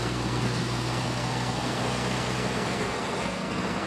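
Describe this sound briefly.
Modern tractors' diesel engines and tyres as a line of tractors drives past close by, one after another. It makes a steady loud drone whose engine note changes as each tractor goes by.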